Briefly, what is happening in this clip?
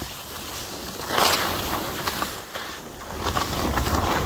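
Skis sliding and turning on snow.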